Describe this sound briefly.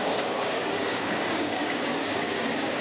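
Miniature railway passenger train running along the track, its carriage wheels rumbling and clicking over the rails.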